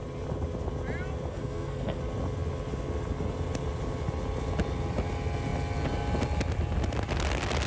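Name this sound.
race boat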